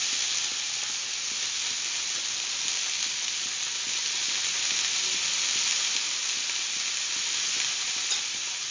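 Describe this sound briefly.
A metal spatula scrapes and clicks against a wok over a light sizzle of onions frying in oil.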